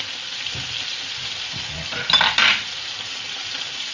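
Pieces of viper meat sizzling in hot oil in a frying pan, fried hard rather than stewed, while a fork turns them. About two seconds in there is a brief louder burst of scraping and spitting as the pieces are turned.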